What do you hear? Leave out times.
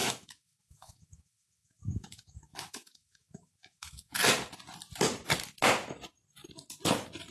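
Scissors slitting and tearing the packing tape on a cardboard box: short rasps.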